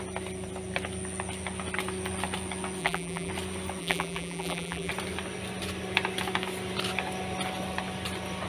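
Footsteps crunching on a gravel road, an irregular run of small sharp clicks and scuffs, over a steady low hum.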